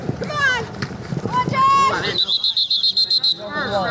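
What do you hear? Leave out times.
Men shouting across the field during a flag football play.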